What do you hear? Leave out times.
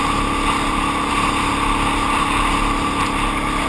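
Suzuki DR-Z400's single-cylinder four-stroke engine running at a steady cruising pace on a gravel road, under a steady rush of wind and road noise.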